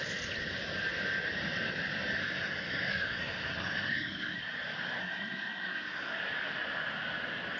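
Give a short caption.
Ilyushin Il-76 four-engine jet transport passing low on landing approach, its turbofans giving a steady high whine over continuous jet noise that eases slightly as it moves away.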